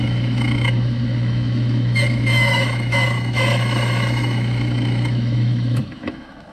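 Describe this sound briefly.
A few clicks as a key blank is clamped into an HPC code key-cutting machine.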